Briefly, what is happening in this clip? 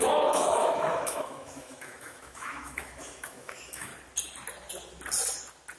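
A table tennis rally: the plastic ball is hit back and forth, making a string of sharp clicks off the bats and the table.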